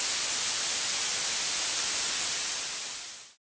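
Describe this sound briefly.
Television static.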